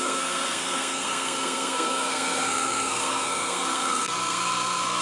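Electric hair trimmer buzzing steadily as it trims a sideburn, with its tone shifting slightly about four seconds in.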